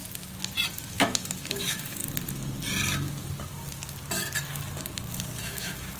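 Egg omelette sizzling in oil on a flat griddle (tawa) over a low flame, its second side frying after the flip. A metal spatula scrapes and taps against the pan every second or so.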